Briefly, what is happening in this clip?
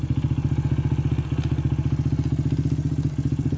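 A 2003 Honda TRX250EX quad's single-cylinder four-stroke engine idling steadily and running well.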